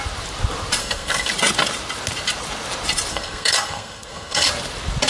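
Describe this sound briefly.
Steel shovel scraping through hot ashes and clinking against heated stones as they are shovelled into a cooking pit.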